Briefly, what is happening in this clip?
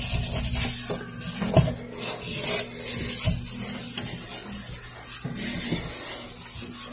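Microfiber cloth rubbing and wiping across a stainless steel sink: a soft swishing hiss that rises and falls with each stroke.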